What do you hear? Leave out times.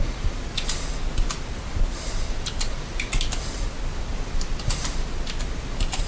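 Computer keyboard keys being typed: short, irregular clicks in runs with brief pauses between them, as lines of a BASIC program are entered.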